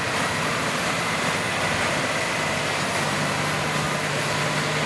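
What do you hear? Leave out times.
Valtra T203 tractor's diesel engine running under load, driving a Krone Big Pack 1270 large square baler as it picks up and presses silage: a steady mechanical drone.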